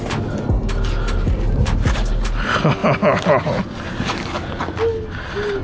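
Thin white foam packing wrap rustling and crinkling as it is pulled off a carbon-fiber side skirt, with many small crackles throughout.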